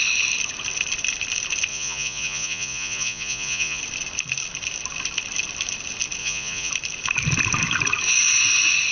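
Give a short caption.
Scuba regulator breathing heard underwater.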